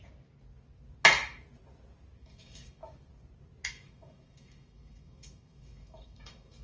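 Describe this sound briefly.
Metal salad tongs clicking and tapping against a serving platter as salad is tossed.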